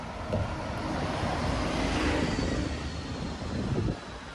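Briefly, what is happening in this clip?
Road traffic.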